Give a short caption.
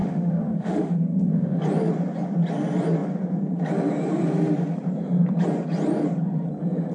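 Electric RC monster truck driven in snow.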